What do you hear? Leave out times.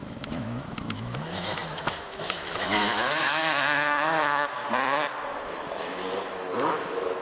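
Two-stroke 250 cc motocross bike engines, their pitch rising and falling with the throttle.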